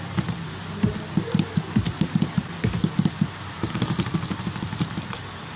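Typing on a computer keyboard: a run of quick, irregular key clicks for about four seconds, then a short pause and a few more keystrokes near the end.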